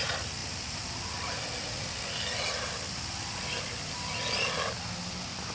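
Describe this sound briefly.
Small electric motor of a toy RC truck whining in short rising bursts as it is driven, over a steady hiss.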